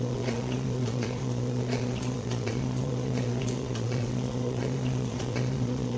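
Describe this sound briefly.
Old Atlas metal shaper running under its electric motor: a steady motor hum with a regular clatter of clicks as the ram strokes back and forth.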